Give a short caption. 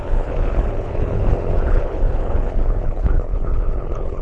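A motorcycle riding along: steady engine and road noise under heavy wind rumble on the microphone.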